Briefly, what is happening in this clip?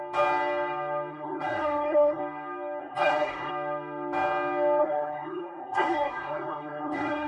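A large bronze church bell cast by Michiels of Tournai in 1957, swinging and rung by its clapper.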